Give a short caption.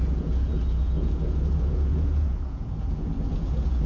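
Airboat engine and propeller running loudly and steadily.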